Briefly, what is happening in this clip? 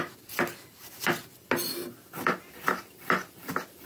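Large kitchen knife slicing through citrus fruit and produce onto a wooden cutting board.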